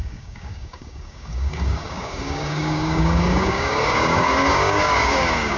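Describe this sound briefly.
Volvo XC90 SUV engine revving as it pulls through snow.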